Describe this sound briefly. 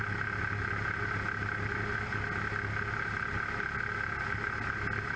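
Single-engine propeller drone of an Avian Adventurer homebuilt light aircraft in steady flight, mixed with the rush of air over the airframe.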